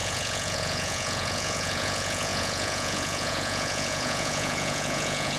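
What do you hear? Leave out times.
Antique farm tractor engines running steadily under load as they pull moldboard plows through soil.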